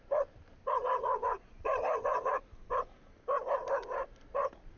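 A dog barking in quick runs of several barks, with short pauses between the runs.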